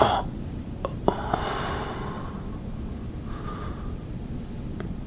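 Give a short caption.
A man's uneasy breathing and sighs in restless sleep, a few short breaths.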